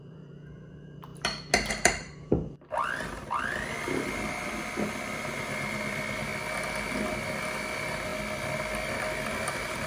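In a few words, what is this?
hand mixer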